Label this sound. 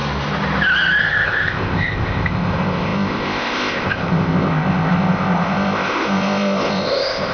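car engine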